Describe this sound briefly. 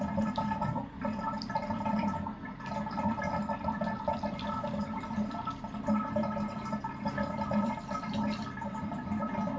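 Water rushing and gurgling down a bathtub drain.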